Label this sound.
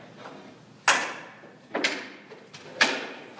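impact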